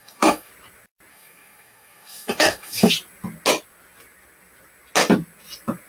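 Hockey stick blade knocking a small ball: a handful of sharp knocks at irregular intervals, several in quick pairs, as the ball is caught and tapped down with the stick.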